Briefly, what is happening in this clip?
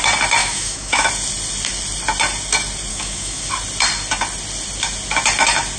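Spinach, bacon and garlic sizzling in a frying pan with butter and soy sauce, while a metal spoon stirs and tosses them, scraping and clicking against the pan over and over.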